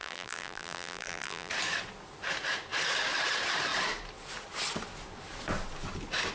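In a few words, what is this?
drill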